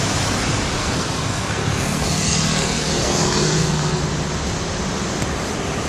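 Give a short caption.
Steady road-traffic noise, with vehicle engines running and passing, rising and falling gently in level.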